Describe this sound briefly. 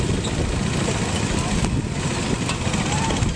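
Several go-kart engines running at low speed as the karts pull into the pits and park, with people's voices over them.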